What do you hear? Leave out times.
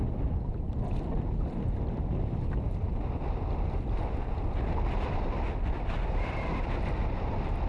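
Strong wind buffeting the microphone, with choppy sea waves washing around a kayak. The noise is steady and sits mostly in the low end.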